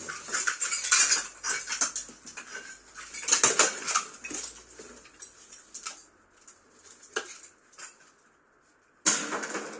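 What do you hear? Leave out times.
Ceramic wall tiles and plaster being struck and pried off a concrete wall with a pry bar: irregular knocks, scraping and the clatter of tile pieces breaking away and falling, in bursts with short pauses between them.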